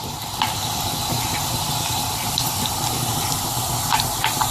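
Mustard and cumin seeds sizzling faintly in hot oil in a kadai, the tempering stage of the dish, with about five sharp pops from seeds spluttering.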